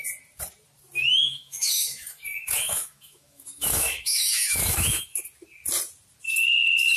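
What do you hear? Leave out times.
Caged male common iora (sirtu) giving its loud whistled calls: short rising whistles, one longer held whistle, and a few falling glides. Bursts of wing flutter and dull thumps on the cage come in between as it flits about.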